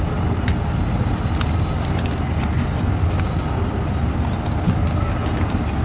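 Plastic candy wrappers crinkling and clicking irregularly as hands shuffle a bunch of wrapped sweets, over a steady low rumble.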